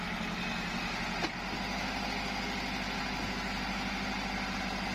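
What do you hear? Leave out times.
Massey Ferguson tractor's diesel engine running hard under load with a wheeled excavator alongside.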